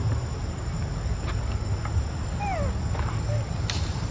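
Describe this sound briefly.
Outdoor ambience of insects droning steadily at a high pitch over a low rumble, with scattered small clicks.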